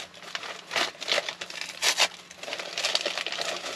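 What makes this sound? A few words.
snack bag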